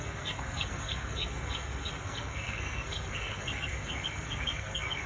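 Outdoor chirping from small animals: short high chirps repeated about twice a second, with a second, lower chirping in quick twos and threes joining about halfway, over a low steady rumble.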